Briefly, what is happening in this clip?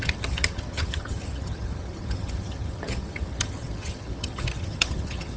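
A sheet of paper being folded and creased by hand on a tabletop.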